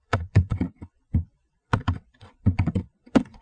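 Computer keyboard being typed on: sharp key clicks in short, irregular bursts of a few strokes each, with brief pauses between them.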